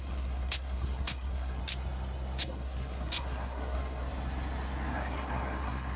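Hammer striking bent rear brake hardware to knock it straight: six sharp metallic blows a little over half a second apart, stopping a little past halfway. A steady low hum runs underneath throughout.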